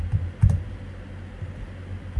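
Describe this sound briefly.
Scattered, irregular taps on a computer keyboard, about ten in all, over a low steady hum.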